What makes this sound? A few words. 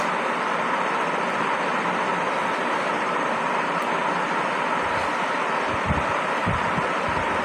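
background noise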